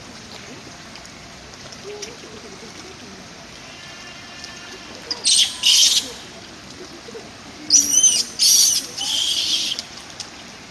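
Loud, shrill animal calls: two short cries about five and a half seconds in, a run of piercing calls, some falling in pitch, from about eight to ten seconds in, and one more short cry near the end.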